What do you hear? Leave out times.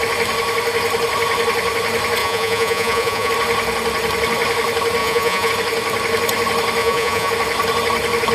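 Small milling machine running steadily with a constant whine.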